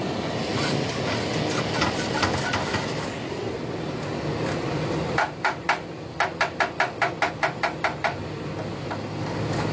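A small hammer tapping on radiator metal during soldering repair. It gives a quick, even run of about a dozen sharp ringing taps, roughly five a second, in the middle, with a few scattered taps elsewhere. A steady low rumble runs underneath.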